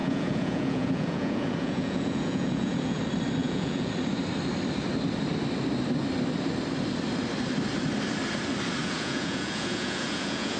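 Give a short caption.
Frecciarossa high-speed train moving slowly through the station, wheels squealing over a steady rumble.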